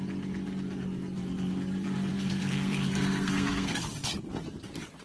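Light single-seat helicopter's engine and rotor running with a steady drone that breaks off about four seconds in as it crashes, followed by a sharp impact and clattering.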